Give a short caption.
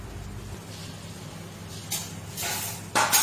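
Handling noise: a few short knocks and clicks over a steady low hum.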